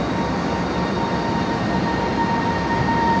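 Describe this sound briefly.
Beijing Subway Line 7 train running, heard from inside the car.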